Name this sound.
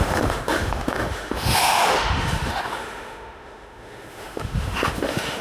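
ice skates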